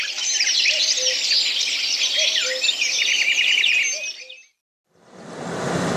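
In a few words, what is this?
birds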